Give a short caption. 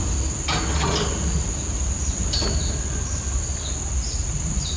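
Steady high-pitched insect drone from the surrounding garden.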